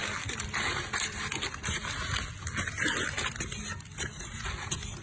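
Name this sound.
digging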